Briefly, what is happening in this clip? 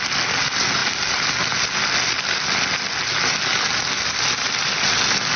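Small fish braising in sauce in a frying pan, sizzling and bubbling with a dense, steady crackle.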